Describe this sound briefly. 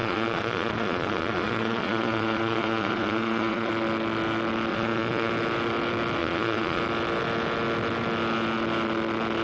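An engine running at steady speed.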